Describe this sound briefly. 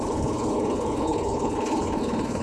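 Anest Iwata CROWN 2 hp belt-driven reciprocating air compressor running steadily, its electric motor driving the piston pump.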